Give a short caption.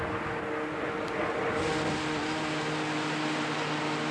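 Self-propelled forage harvester and tractor running steadily while chopping maize: a continuous engine drone.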